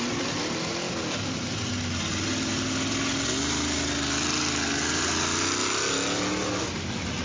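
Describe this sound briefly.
Off-road 4x4 mud truck engine revving, its pitch rising and falling several times, under a steady rush of noise.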